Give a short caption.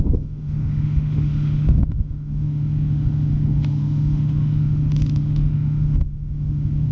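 New Holland CX 8070 combine harvester running steadily while cutting barley: a constant engine-and-machinery hum.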